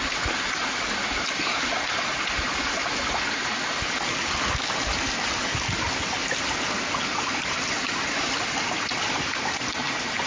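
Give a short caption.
A steady rushing hiss like running water.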